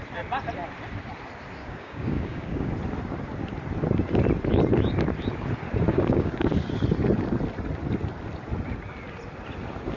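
Wind buffeting the microphone in irregular gusts, loudest in the middle stretch, with faint voices in the background.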